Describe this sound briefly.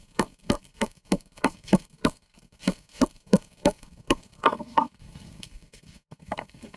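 Wooden meat mallet pounding thin slices of raw beef tenderloin on a wooden cutting board to tenderise them.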